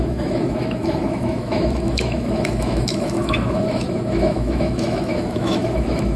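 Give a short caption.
Eggs frying in a cast-iron pan on a portable gas stove: a steady low hum with many small scattered crackles and pops.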